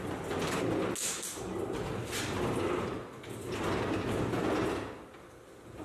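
Metal tool chest drawers sliding open and shut on their runners several times, each a short rolling rumble with a knock at the end of travel.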